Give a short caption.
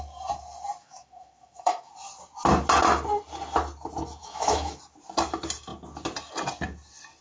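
Antique brass caviar dish being handled: its lid and bowl knock and clink against each other and the table in irregular clusters.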